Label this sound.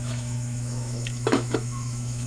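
room hum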